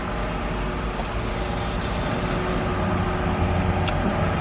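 A van's engine idling with a steady low hum, heard from inside the cab. A faint click about four seconds in.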